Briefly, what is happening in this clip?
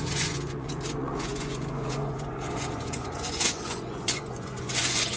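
A steady low mechanical hum, with scattered sharp clicks and light crackles as a long utility lighter is worked and thin sticks catch fire in a small clay stove.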